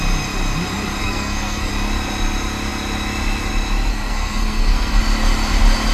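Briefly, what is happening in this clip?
Can-Am ATV engine running steadily while riding along a gravel trail.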